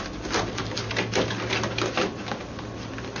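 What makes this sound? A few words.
card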